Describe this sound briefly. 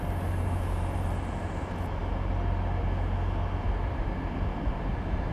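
Steady low rumble of road traffic from the surrounding town and bridges.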